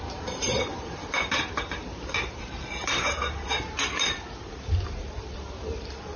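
Metal fork and spoon clinking against a ceramic bowl, then a glass mug being handled: a string of sharp, separate clinks, the loudest a little over two and a half and three and a half seconds in.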